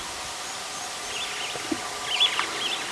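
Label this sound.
bird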